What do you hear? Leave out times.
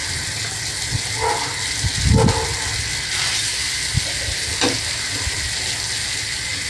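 Chicken and onions frying in oil in a clay tajine: a steady, soft sizzle.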